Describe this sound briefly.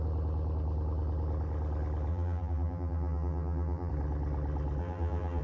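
2019 Dodge Challenger's V8 started by remote start.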